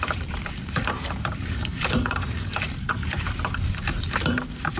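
Irregular clicks and taps of a hand tool on metal as fasteners at a car's brake master cylinder are worked loose, over a steady low hum.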